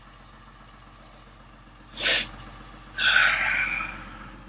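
Caterpillar excavator's diesel engine idling steadily, heard from inside the cab. About two seconds in there is a short sharp hiss, and a second later a longer hiss that fades away.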